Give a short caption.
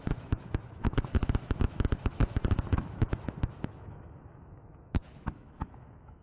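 Fireworks grand finale heard from about a kilometre away: a dense, nonstop barrage of shell bursts, bangs and crackle.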